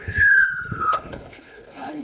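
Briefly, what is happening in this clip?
Indistinct voices in a hallway.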